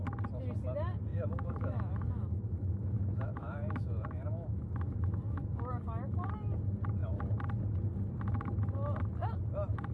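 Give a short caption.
Car cabin noise while driving: a steady low drone from the engine and road.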